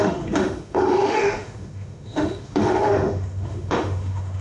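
A spoon stirring a thick, bubbling coconut and sugar-syrup mixture in a non-stick pan, with several sharp knocks and scrapes of the spoon against the pan. The mixture is being cooked down until it thickens for burfi.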